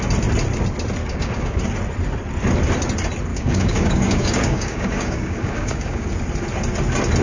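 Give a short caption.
Inside a moving lorry's cab: the engine running under load and road noise, with steady rattling and clattering of the cab.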